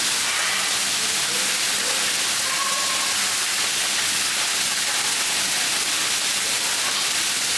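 Steady rushing hiss like running or falling water, even in level throughout, with a faint low hum under it.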